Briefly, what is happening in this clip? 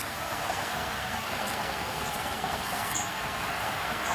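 Outdoor background: a steady low rush with about five faint, short, very high chirps scattered through it.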